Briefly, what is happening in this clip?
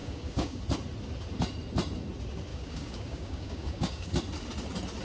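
JR West 281 series electric limited-express train coming into the station and passing close.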